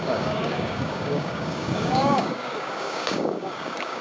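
Spectators chatting at a baseball game, with one sharp crack about three seconds in as the batter swings at the pitch.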